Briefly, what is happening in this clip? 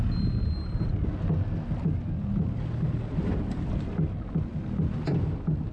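Water slapping against the side of a drifting fishing boat: frequent short thumps over a low rumble, with wind on the microphone.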